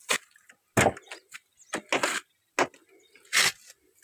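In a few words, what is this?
car door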